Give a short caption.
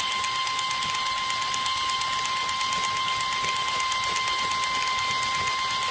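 Miniature fodder-cutting machine running off a model mini tractor, a steady high whine of its small drive motor with fast mechanical chatter as the spinning blades chop grass stalks fed into it.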